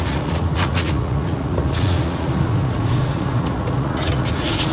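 Slotted spatula scraping softly on a non-stick frying pan as a pancake is lifted and flipped: a few light clicks, then short hissing rushes about two seconds in and again near the end.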